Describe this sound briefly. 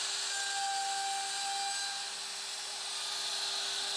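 CNC router cutting a roundover profile with its spindle: a steady whine under a hiss of cutting.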